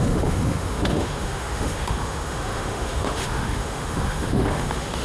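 Tennis balls being struck and bounced on a hard court: a handful of short sharp pops, scattered irregularly over a steady rumble of wind on the microphone.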